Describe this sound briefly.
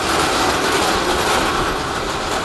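Škoda 15T low-floor tram pulling away from the stop past the camera, its wheels rumbling and clacking over street-running rails with a little wheel squeal.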